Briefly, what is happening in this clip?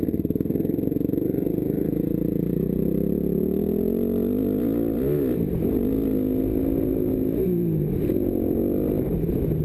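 Motocross dirt bike engine heard from the rider's helmet while riding a track, its pitch climbing and dropping over and over as the throttle is opened and closed through the corners and straights.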